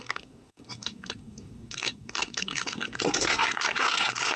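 Thin clear plastic bag crinkling and rustling in the hands as a miniature figure is worked out of it. It goes quiet about half a second in, then crinkles steadily from about two seconds in.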